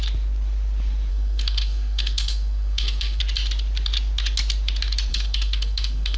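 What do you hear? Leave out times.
Computer keyboard being typed on in quick runs of keystrokes.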